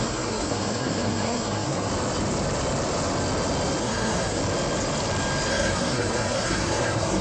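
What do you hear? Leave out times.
Agusta-Bell 412 helicopter's twin turboshaft engines and rotor spooling up on the ground. A turbine whine rises slowly in pitch and the sound grows steadily louder as the rotor gathers speed.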